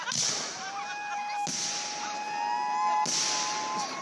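Fireworks going off: three sharp bangs about a second and a half apart, over a long steady high tone that rises slightly near the end.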